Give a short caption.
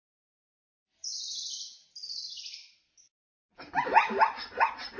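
Squirrel monkey calling: a few short, high-pitched, hissy squeaks.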